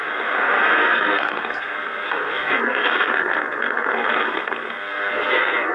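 Drake R77 HF receiver's audio: steady shortwave static and hiss as the band is tuned, with faint whistles sliding up and down in pitch as the tuning passes signals.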